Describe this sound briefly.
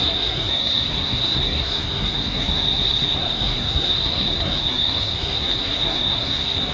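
Crickets chirping in a steady, unbroken high-pitched chorus.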